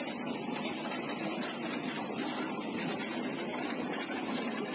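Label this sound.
backhoe loader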